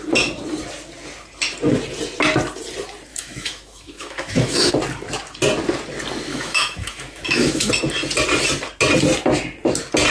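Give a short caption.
Spoons clinking and scraping against stainless steel plates and bowls during a meal, in irregular short clicks scattered throughout.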